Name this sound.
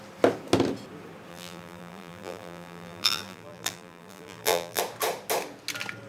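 knocking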